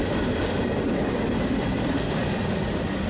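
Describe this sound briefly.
Train cars rolling past steadily, wheels clicking over the rail joints, with a few short high-pitched wheel squeals.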